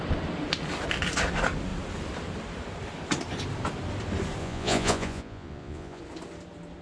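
Shoes knocking and scraping on rock and loose stones as a person scrambles down into a cave, in several separate steps. Under them is a low rumble that drops away over the last couple of seconds.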